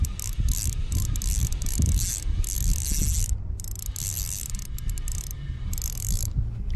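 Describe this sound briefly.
Small 1000-size spinning reel being cranked to reel in line, its gears making a rapid ratcheting, clicking run.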